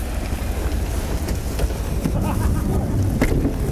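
Wind buffeting the microphone: a steady, uneven low rumble, with a few faint knocks from handling.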